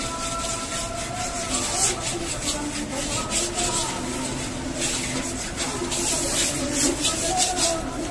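Hand rubbing turmeric paste around the inside of a clay pot: soft, irregular scraping and rubbing. Faint voices murmur in the background.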